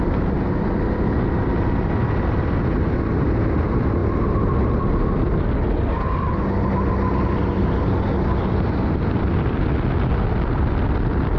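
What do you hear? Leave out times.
Sodi racing kart engine running hard on track, heard from the driver's position over a dense rush of wind and road noise. The engine note drifts up and down with the throttle through the corners.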